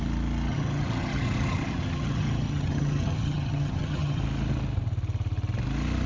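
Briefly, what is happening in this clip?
Snowmobile engine running under way across snow, its revs rising and falling.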